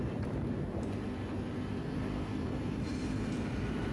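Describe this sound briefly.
Yamaha Mio scooter's single-cylinder engine running steadily while riding at speed, mixed with wind and road noise.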